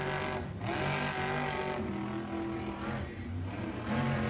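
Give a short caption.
Monster Jam truck's supercharged V8 being driven hard, revving up and backing off again and again as it jumps and climbs obstacles.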